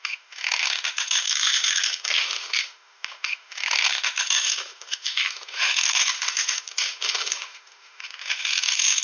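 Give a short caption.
Knife blade cutting into a dry bar of soap, the scored surface breaking off in small cubes with dense, crisp crackling crunches.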